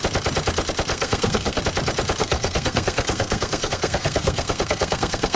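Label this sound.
gunfire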